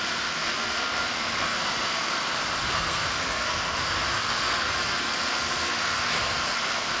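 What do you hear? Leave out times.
Heavy vehicle engine idling steadily with a constant low hum and hiss.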